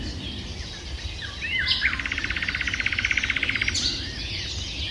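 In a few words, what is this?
songbird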